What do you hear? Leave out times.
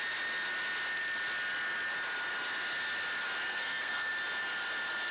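Boeing B-52's eight Pratt & Whitney TF33 turbofan engines running at low power on the ground: a loud, steady high-pitched whine over a jet rush.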